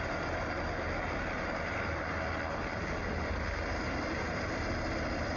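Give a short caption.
Firefighting helicopter hovering low over water to refill through its snorkel hose: turbines and main rotor running loud and steady, with a fast low beat from the blades and rotor wash on the water.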